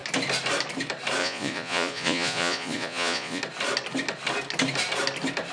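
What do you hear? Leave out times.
1907 Blackstone 3hp hot bulb oil engine running steadily, with a fast, continuous metallic clatter from its moving parts. The owner says it still needs a little work to run smoothly.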